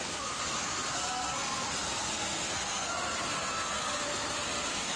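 Steady roar of the Reedy River falls in Falls Park running high at about 800 cfs. Faint slow rising and falling tones of an emergency siren wail over the roar.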